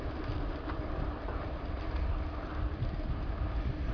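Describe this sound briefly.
Steady rumble and rush of a mountain bike being ridden along a city street, tyres on the road and air past the microphone, with a few short clicks and rattles from the bike.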